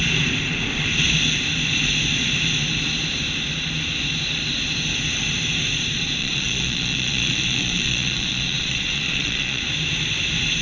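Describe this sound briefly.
Steady wind noise rushing over a camera worn by a skydiver under an open parachute canopy, with a constant low hum and a high whistle that hold the same pitch throughout.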